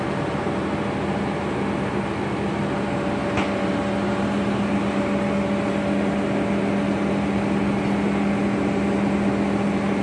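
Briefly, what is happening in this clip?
Steady mechanical hum with a constant low tone and a fainter higher one.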